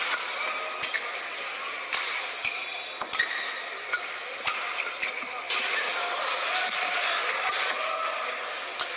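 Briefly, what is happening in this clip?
Badminton play in a crowded hall.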